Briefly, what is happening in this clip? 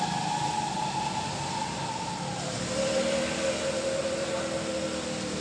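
Matsumoto MGG 2000i four-stroke inverter generator running under a light-bulb load.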